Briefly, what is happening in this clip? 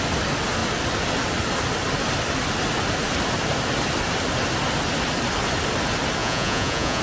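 Rapids and a small waterfall rushing over granite ledges.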